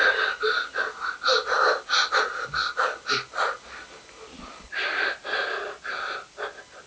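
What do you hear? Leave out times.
A frightened girl panting in quick, ragged gasps, woken from a nightmare.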